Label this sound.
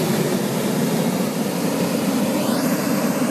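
balloon burner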